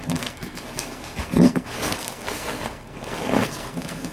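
Plastic produce packaging being handled: a bagged head of lettuce moved aside and a plastic clamshell container picked up. A short, loud knock comes about one and a half seconds in.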